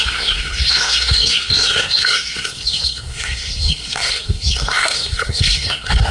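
Fermented nettle liquid manure poured from one bucket into another through a garden fork used as a rough strainer: an uneven trickle and splatter of liquid into the bucket.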